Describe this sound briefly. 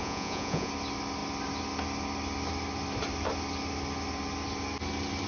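Pork pieces deep-frying in a wok of hot oil.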